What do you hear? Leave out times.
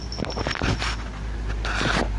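Footsteps on a tiled floor mixed with the phone being handled and moved.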